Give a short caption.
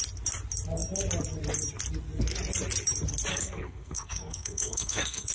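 Small dog pawing and nosing at a soft blanket: faint, irregular rustling and scratching of fabric with soft crackles throughout.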